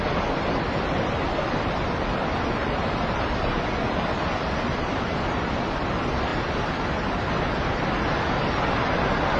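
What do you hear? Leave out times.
Landslide of rock and dry debris sliding down a mountainside, making a steady rushing noise without separate rock impacts standing out.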